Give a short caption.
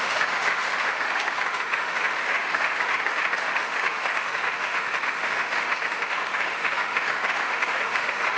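Audience applauding.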